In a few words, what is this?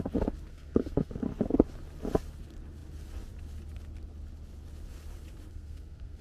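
footsteps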